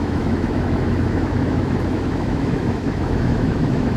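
Steady low rumble of wind buffeting the microphone, flickering rapidly in level, with no distinct events.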